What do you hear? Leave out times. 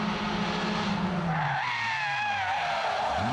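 Rally car engines revving hard through corners.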